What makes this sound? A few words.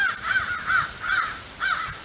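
crow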